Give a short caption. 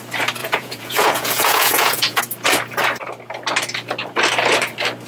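Salt pellets poured from a plastic bag into a water softener's brine tank.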